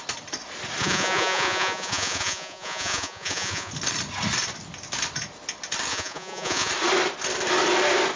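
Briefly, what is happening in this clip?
Rapid metallic clicking and clattering of hand tools and fittings during work in a car's engine bay, coming in irregular busy bursts.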